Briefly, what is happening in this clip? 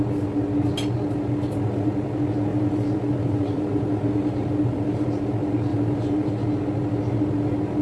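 Kitchen range hood exhaust fan running with a steady, even hum and one strong steady tone.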